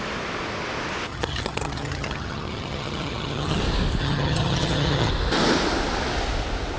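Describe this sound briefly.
Surf washing up the beach.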